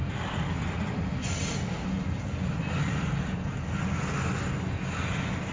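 Double-stack intermodal freight train rolling past at close range: a steady rumble of steel wheels on rail, with recurring swells of rattle and hiss as the well cars go by.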